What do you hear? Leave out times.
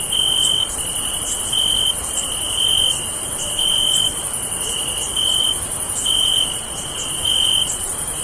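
A chorus of crickets at night: a chirping trill pulsing in an even rhythm over a steady high-pitched buzz of insects.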